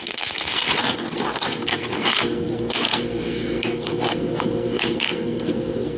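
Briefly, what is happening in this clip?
Thin plastic wrapping being peeled and torn off a plastic toy capsule ball, crinkling and crackling throughout.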